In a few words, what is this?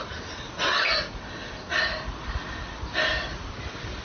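breathing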